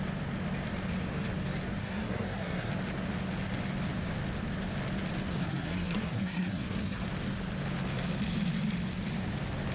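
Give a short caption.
ATV engine running steadily at cruising speed, a constant drone with rushing noise underneath.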